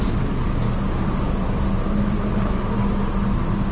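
Steady outdoor background hum with a constant low mechanical drone, broken by a few short high bird chirps.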